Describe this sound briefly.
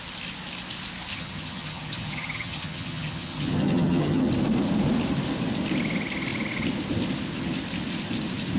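Steady rain pattering.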